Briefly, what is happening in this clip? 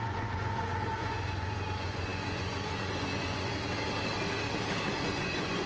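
Norfolk Southern GE ES44AC (GEVO) diesel locomotives rumbling past at a grade crossing.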